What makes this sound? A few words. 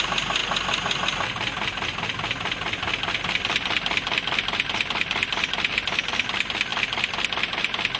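folding machine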